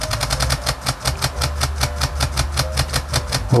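Olympus OM-D E-M5 Mark II shutter firing a continuous high-speed burst, an even stream of clicks at about ten a second.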